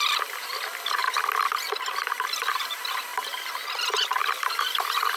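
Hobby knife blade scraping shattered iPhone back glass off the metal frame: a dense, uneven run of small scratches, clicks and crackles as glass fragments chip and flake away.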